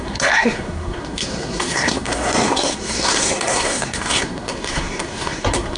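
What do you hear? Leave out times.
Close-up eating sounds of a fried cheese stick: bites with soft crunches of the breaded crust, chewing and small mouth clicks.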